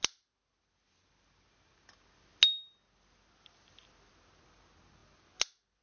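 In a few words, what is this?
lighter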